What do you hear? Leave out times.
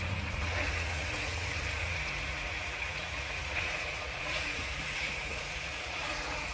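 Food frying and sizzling in a pot, a steady hiss with occasional sharp clicks.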